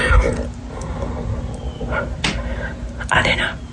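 Mostly quiet room tone after a voice trails off. A single sharp click comes about two and a half seconds in, and a short breath follows a little after three seconds.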